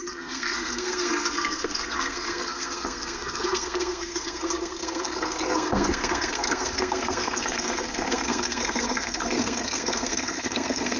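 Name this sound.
water pouring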